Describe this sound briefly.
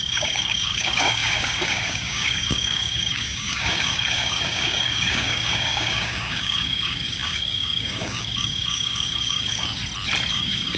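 A chorus of frogs calling, with a high continuous trill and rapid pulsed croaks.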